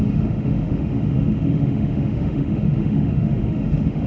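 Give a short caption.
Steady low rumbling background noise that does not change.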